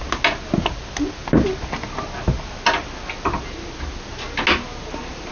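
Irregular light clicks and knocks of a cardboard feeder-mouse box being bitten and pulled about by a California king snake, its coils shifting in dry aspen bedding; the sharpest knock comes about a second in.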